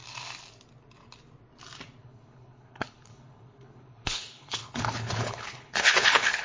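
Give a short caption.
Small hard candies and mints rattling and clicking as they are shaken and poured from plastic containers into a palm, with plastic lids snapping and packaging crinkling. A series of separate clicks and rattles with a few louder, longer rattling bursts.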